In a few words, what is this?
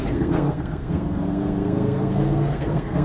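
car engine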